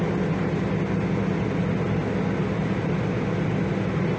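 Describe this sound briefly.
Boat engine running steadily, a low, even drone heard from on board.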